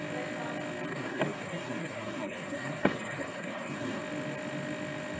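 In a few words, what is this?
electrical hum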